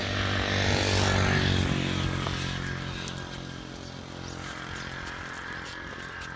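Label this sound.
vehicle engine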